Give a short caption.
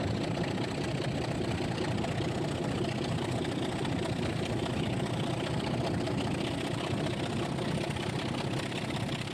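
Class 24 diesel locomotive's Sulzer six-cylinder engine working steadily under load, heard from an open carriage window just behind it, mixed with steady wheel and rail noise.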